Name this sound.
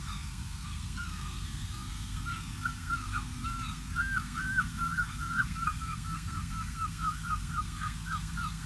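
birds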